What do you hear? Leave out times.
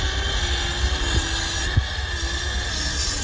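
Huina 1593 remote-control excavator's electric motors whining as the arm and bucket dig, the pitch wavering up and down with the load.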